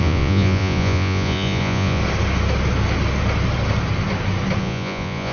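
Sliced onions, green chillies and ginger sizzling in mustard oil in a kadhai as they are stirred, over a steady low hum.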